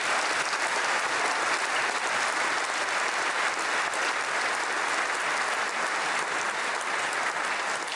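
Audience applauding: a large crowd clapping steadily, easing off slightly near the end.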